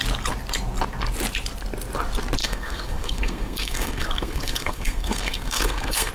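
Close-miked crackling and crunching of cooked shrimp shells being peeled and bitten, with chewing: a steady run of sharp, irregular crackles.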